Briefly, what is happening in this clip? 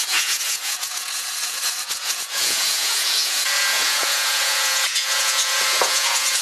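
Workshop work on a pine frame: a cordless drill running in short spells, among many small clicks, knocks and scraping noises from clamps being wound and wooden parts being handled.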